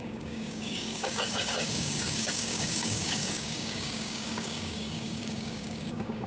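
Butter sizzling as it melts on a hot flat nonstick griddle, with a few light clicks about a second in. The sizzle is loudest in the middle, then carries on more softly.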